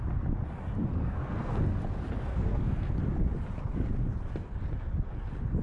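Wind buffeting the pole-mounted camera's microphone, over the rumble of inline skate wheels rolling on a concrete sidewalk.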